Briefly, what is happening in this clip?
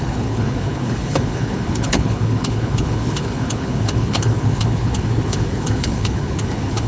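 A car moving slowly, heard from inside the cabin: a steady low engine and road hum.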